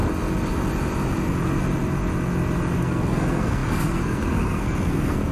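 Engine and road noise of a vehicle travelling steadily along a road.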